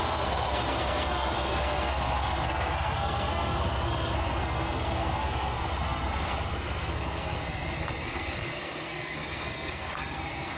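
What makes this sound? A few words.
diesel railcar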